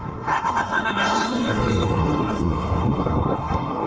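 A car horn sounding in a quick run of short toots about half a second in, lasting about a second, followed by the sound of a passing vehicle.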